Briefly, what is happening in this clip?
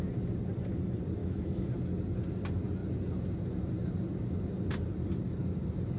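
Steady cabin drone of an Airbus A320-214 on descent: its CFM56 engines and rushing airflow heard from a window seat over the wing, with a low steady hum. A few faint clicks.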